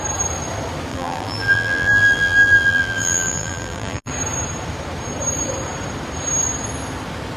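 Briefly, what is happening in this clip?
Car park ambience: a steady rumble of a vehicle pulling away, with thin high-pitched squeals coming and going several times.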